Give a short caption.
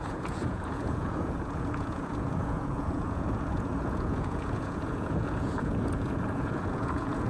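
Mountain bike rolling along a dirt and gravel path: steady tyre rumble with wind buffeting the action camera's microphone, and scattered small clicks from grit and rattling parts.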